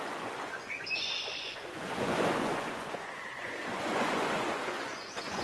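Ocean surf washing in, rising and falling in long swells, with a few short bird calls near the start.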